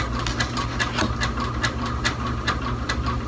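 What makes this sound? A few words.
ticking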